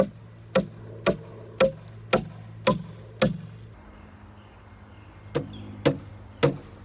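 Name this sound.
hammer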